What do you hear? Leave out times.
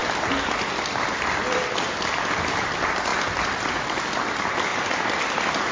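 Audience applauding, starting suddenly, holding steady.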